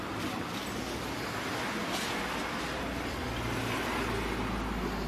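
A car engine running close by in street traffic, a steady low rumble under general street noise, growing a little stronger about halfway through.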